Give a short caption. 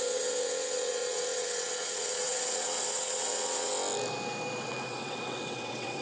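A wood lathe spinning a stabilized curly mango pen blank while a gouge cuts it, a steady hiss of the cut over the hum of the machine.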